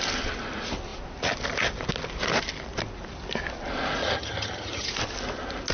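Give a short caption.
Shovel cutting and scraping into sandy, root-laced forest soil while digging a ditch. There are short sharp chops and scrapes.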